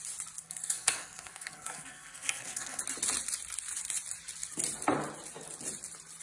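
Birman kittens scrabbling on a chair and batting at a wand toy: light taps, clicks and rustling, with one louder short sound about four and a half seconds in.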